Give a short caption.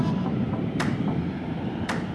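Boeing 737 business jet's CFM56 turbofan engines running at taxi power, a steady low rumble.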